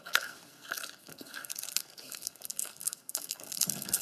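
A candy being chewed close to the microphone: irregular small crunches and clicks.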